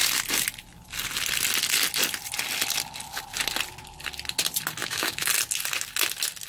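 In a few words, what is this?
aerosol spray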